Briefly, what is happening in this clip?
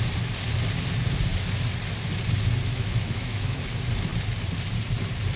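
Heavy rain beating on a car's roof and windscreen, heard from inside the cabin, over the steady low rumble of the car's engine and tyres on the wet road.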